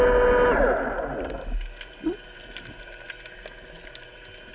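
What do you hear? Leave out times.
Underwater sound.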